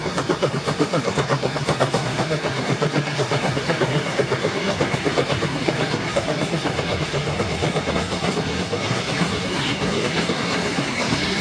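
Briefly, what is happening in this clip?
Queensland Railways BB18¼ class 4-6-2 steam locomotive working past with rapid, steady exhaust beats.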